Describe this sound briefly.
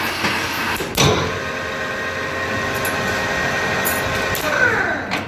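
Metal lathe starting up and running steadily with a whine of motor and gearing, spinning a stud bolt in a four-jaw chuck.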